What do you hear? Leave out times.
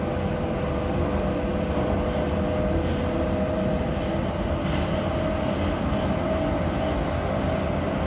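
Prague metro train running, heard from inside the passenger car: a steady rumble of wheels and running gear with a humming tone.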